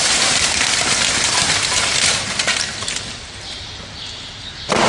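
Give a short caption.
Lumps of charcoal clattering and crackling as they are pulled by hand out of a steel-frame carbonization-furnace trolley into a sack, with many small clinks. It goes quieter for a moment.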